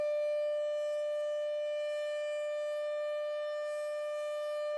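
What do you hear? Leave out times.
American Signal OM-120 tornado siren sounding its Alert signal: one steady, unbroken tone that holds its pitch, swelling slightly in loudness now and then.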